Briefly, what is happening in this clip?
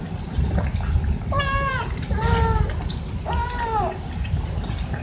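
Young cats meowing.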